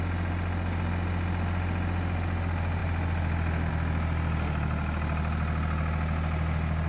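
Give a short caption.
Ford 3000 tractor's three-cylinder engine running steadily as the front loader works snow.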